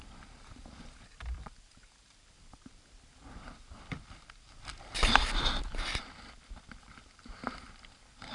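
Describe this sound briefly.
River water lapping and sloshing against two plastic kayaks rafted side by side, with scattered knocks of paddles and hulls.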